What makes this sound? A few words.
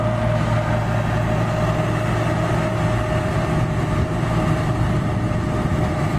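forage harvester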